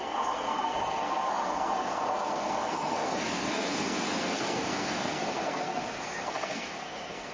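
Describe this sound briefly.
A Class 66 diesel-electric locomotive.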